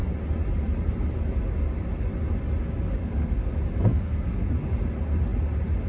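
Steady low rumble of a car heard from inside its cabin, engine and tyres on a wet, waterlogged road, with an even wash of noise over it.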